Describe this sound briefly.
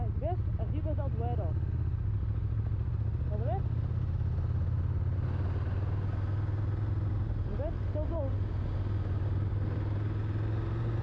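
KTM Super Duke motorcycle's V-twin engine running steadily at road speed, heard from a handlebar-mounted camera, with a steady rush of riding noise.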